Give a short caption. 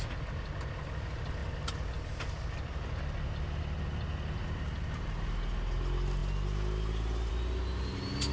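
Cummins ISX diesel of a 2008 Kenworth W900L, heard from inside the cab, pulling the truck away and working up through the gears.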